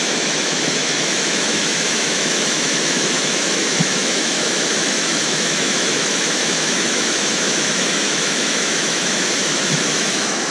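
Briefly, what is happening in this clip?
Steady rush of water pouring over a concrete low-head dam spillway.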